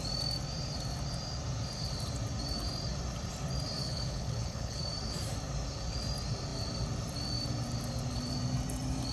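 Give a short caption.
A cricket chirping steadily outdoors, a long run of short, high, evenly repeated chirps, over a low steady rumble.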